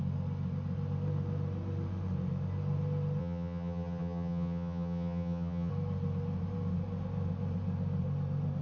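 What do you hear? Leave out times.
Ferrari LaFerrari Aperta's V12 engine idling steadily.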